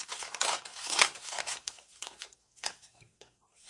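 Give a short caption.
Sheets of painted paper being handled, rustled and torn in irregular bursts.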